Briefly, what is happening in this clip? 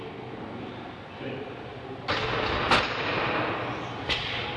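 Weight-room sounds during a heavy barbell bench press set.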